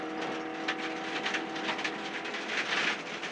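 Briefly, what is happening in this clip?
Neon rally car heard from inside the cabin, its four-cylinder engine running at steady revs at speed on a gravel road.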